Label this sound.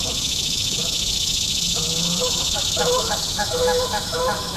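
birds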